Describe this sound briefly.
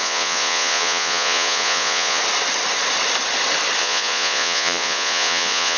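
Heavy rain on a vehicle, heard from inside the cabin as a loud, steady rushing hiss.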